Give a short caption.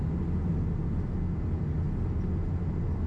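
Boeing 787-9 airliner cabin noise in flight, heard from a window seat over the wing: a deep, even rumble of airflow and engine noise with a fainter hiss above it.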